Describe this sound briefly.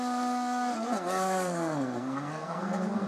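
Škoda Fabia R5 rally car's engine revving hard as it pulls away.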